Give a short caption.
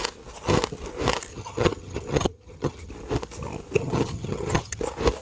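Close-up biting and chewing of a large chunk of white, snowy-textured ice: dense, continuous crunching and crackling.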